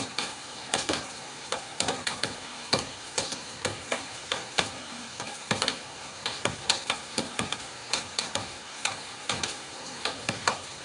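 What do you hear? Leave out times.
Rain falling, with large drops striking a hard surface close by in an irregular patter of sharp ticks over a steady hiss.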